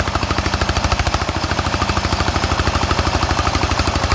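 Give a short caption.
Single-cylinder diesel engine of a công nông tractor-truck running steadily while its dump bed tips a load of firewood.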